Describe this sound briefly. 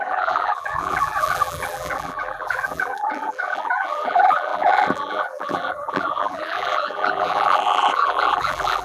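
A flock of laying hens clucking and calling over one another without a break, with scattered knocks and clicks throughout.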